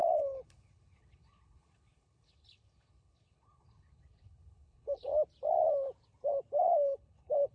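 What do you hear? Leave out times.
Spotted dove cooing in runs of short coos with pauses between.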